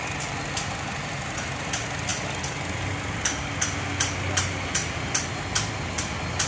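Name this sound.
car engine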